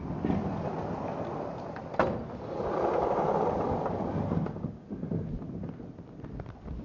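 Vertically sliding lecture-hall chalkboard panels being pushed up and pulled down past each other: a long sliding noise with a sharp knock about two seconds in, louder for the next two seconds, then stopping about four and a half seconds in.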